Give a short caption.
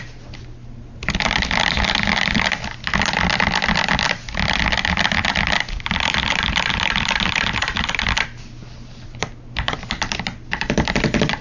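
Typing on a KBD67 Lite mechanical keyboard fitted with YUNZII Milk linear switches, lubed from the factory.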